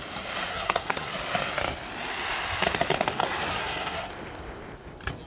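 Fireworks going off: a dense run of crackling and bangs, heaviest about three seconds in, thinning out after about four seconds to a few separate pops.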